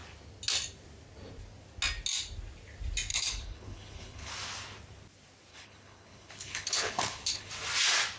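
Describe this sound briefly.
Irregular metallic clicks and clinks of a socket wrench and extension working on steel cylinder-head bolts as they are tightened by angle on a freshly gasketed head.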